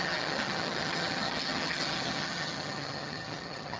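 GE GEU-20 diesel-electric locomotive with its 7FDL-12 prime mover running as it passes close by, a steady rumble of engine and wheels. A few sharp wheel clicks on the rails come between one and two seconds in, and the sound fades a little as it moves away.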